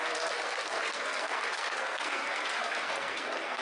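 Audience applause: many people clapping at a steady level.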